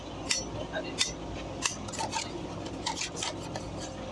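Hammer striking a punch on a steel truck clutch plate to knock out the rivets holding the clutch lining. A dozen or so sharp metallic taps come at uneven intervals, with loose rivets and plates clinking.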